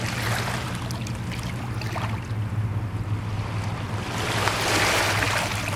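Small waves washing on a shoreline as a steady hiss, one wash swelling loudest about four and a half seconds in, over a steady low hum.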